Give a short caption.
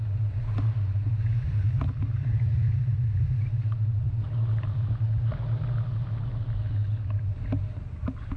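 Wind rushing over the camera microphone of a paraglider in flight: a steady low rumble with gusty buffeting.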